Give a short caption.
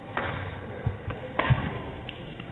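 Badminton rackets striking a shuttlecock in a rally opened by a serve.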